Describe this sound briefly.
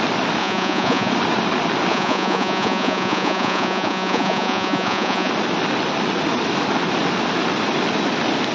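Fast-flowing floodwater rushing and churning through rapids and waves, a loud steady noise.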